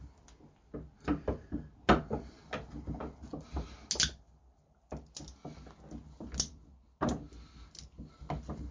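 Small bolt croppers biting and twisting on an Otto Lock's strap of thin steel bands and Kevlar: an irregular run of metal-on-metal clicks and knocks that starts about half a second in, with two short pauses.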